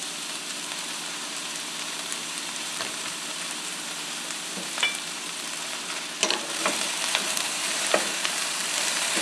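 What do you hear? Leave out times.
Cauliflower and onion pieces sautéing in oil in a stainless steel pot.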